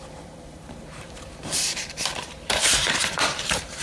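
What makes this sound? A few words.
book pages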